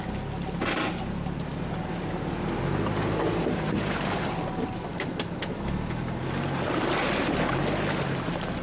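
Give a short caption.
Ford Bronco's engine running low and steady while crawling a rough off-road trail, under a rushing noise that swells at times, with scattered sharp clicks and knocks.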